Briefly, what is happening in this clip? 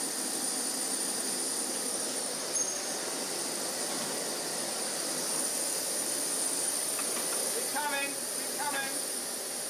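Pneumatic riveting gear at work: a steady loud rush of compressed air.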